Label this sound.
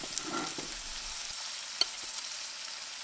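frying pan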